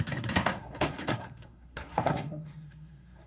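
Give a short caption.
Clatter from handling a plastic boombox cabinet and metal screwdrivers.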